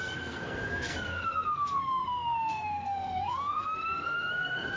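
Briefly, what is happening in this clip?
Steady vehicle noise.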